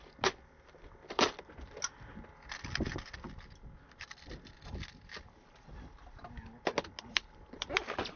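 Irregular sharp clicks and knocks, like gear being handled aboard a small fishing boat, over a low rumble of wind and water that grows a little louder near the end.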